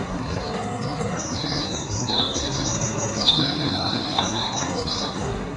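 Birds chirping: a quick string of short, high chirps for a few seconds, fading out near the end, over the low steady hum of an open railway platform.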